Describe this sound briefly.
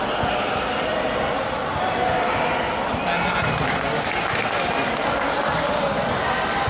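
Basketball bouncing on a hard court during a 3x3 game, over a steady din of players' and spectators' voices.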